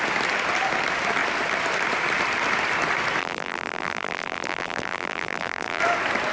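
Audience applauding: dense, steady clapping from a large crowd in a concert hall, with some voices mixed in.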